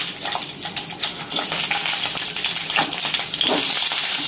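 Stuffed green bell peppers (capsicum) sizzling in hot oil in a kadhai as they are set in one after another, the sizzle growing louder as more go in, with a few light knocks.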